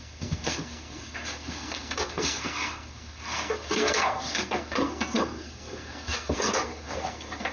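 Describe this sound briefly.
Metal clinks, knocks and scrapes from hooking a steel coil tub suspension spring onto a Maytag Performa washer's frame with a spring tool.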